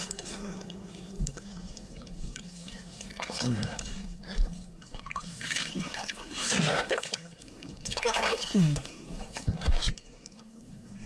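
Shallow river water sloshing and trickling around a person handfishing in it, with three short splashes a few seconds apart.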